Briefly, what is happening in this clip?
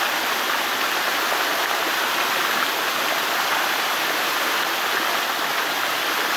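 Waterfall water rushing steadily as it cascades in shallow sheets over rock.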